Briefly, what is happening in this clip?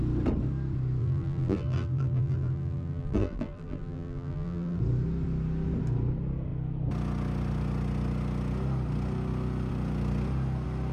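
Engine running steadily, its tone shifting a few times as the load changes.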